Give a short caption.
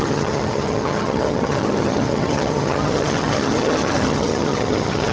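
Liebherr R 946 excavator's diesel engine running steadily, with scattered bangs and scrapes of demolition work.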